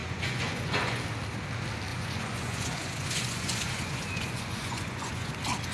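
Steady outdoor background noise with a low rumble, broken by scattered faint clicks and rustles.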